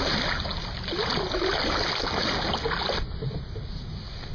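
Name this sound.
kayak paddle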